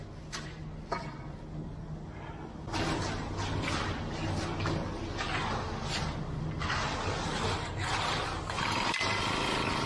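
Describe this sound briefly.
Concrete mixer truck's engine running steadily under scraping and knocking of concrete being placed and raked.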